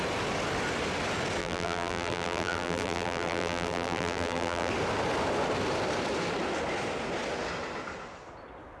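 Freight train of rail tank wagons rolling past close by, wheels running over the rails in a steady, loud noise. The sound drops away sharply about seven and a half seconds in as the last wagon passes.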